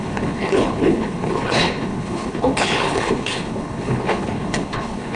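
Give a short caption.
A cardboard gift box being slid apart by hand, the inner box scraping out of its sleeve.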